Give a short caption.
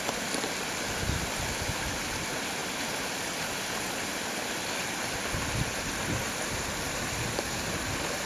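Water rushing and splashing through rubble and broken timbers, a steady hiss.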